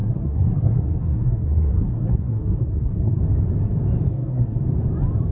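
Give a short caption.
Airbus A350-900's Rolls-Royce Trent XWB engines at takeoff thrust, heard from inside the cabin during the takeoff roll: a loud, steady, deep rumble mixed with the rumble of the wheels on the runway.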